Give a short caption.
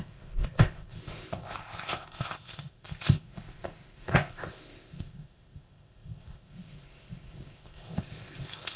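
Plastic wrap around a stack of trading cards being torn open and crinkled by gloved hands. Several light clicks and taps from handling the box and cards come first.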